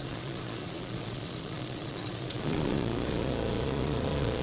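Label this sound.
vibration table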